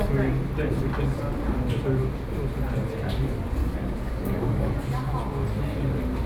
Exhibition OpeningㄝSony PCM D50 + Soundman OKM II
29 June 2013, ~21:00